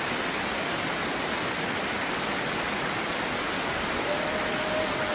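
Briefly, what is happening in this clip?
Stream water rushing over a low concrete weir: a steady, even rush of falling water.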